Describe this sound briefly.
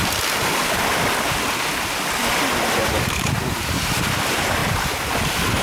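Small lake waves washing onto a pebble shore, with wind buffeting the microphone in irregular low gusts.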